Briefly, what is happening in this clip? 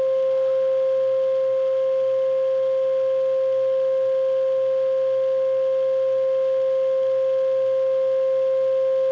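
Steady 528 Hz pure tone, held unchanged throughout, with a fainter tone an octave above it.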